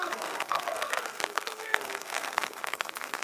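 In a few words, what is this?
football training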